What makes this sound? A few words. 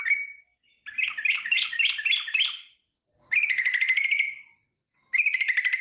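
bulbul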